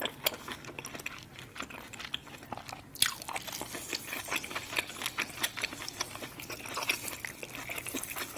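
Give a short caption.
Close-miked eating: wet chewing and lip smacking on sauce-covered lobster and king crab meat, with many small sticky clicks and squelches of the thick seafood sauce.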